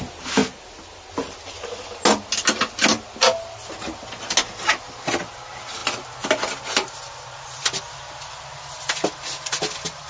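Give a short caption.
Scattered clicks and knocks of a hand-held trim router and its acrylic base being handled and set down on a clear acrylic routing template, with the router switched off.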